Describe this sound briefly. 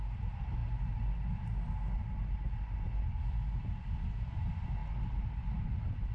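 Steady rumble of a vehicle on the move, with a faint steady whine running through it.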